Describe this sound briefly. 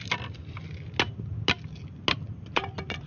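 Machete blade chopping into a fresh green bamboo branch on a wooden block.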